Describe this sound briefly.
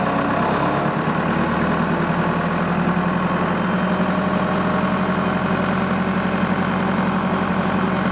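Massey Ferguson 275 tractor's four-cylinder diesel engine running steadily after a long cold start.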